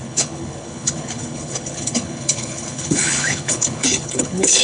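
Kitchen handling noises: scattered light clicks and knocks of a large kitchen knife and utensils against a cutting board, a brief scrape about three seconds in, and a louder clatter near the end.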